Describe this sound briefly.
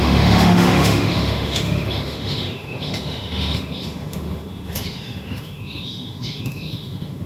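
Small birds chirping over and over.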